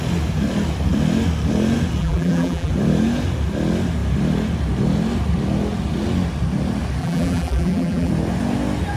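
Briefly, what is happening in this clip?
All-terrain vehicle engine revving up and down over and over, its pitch rising and falling in quick repeated waves, as it ploughs through deep floodwater.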